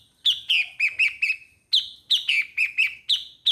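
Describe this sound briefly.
Bulbul (Thai นกปרอดหัวตาขาว) singing in a cage: repeated bubbling phrases of quick notes, each dropping from a higher note to a lower one.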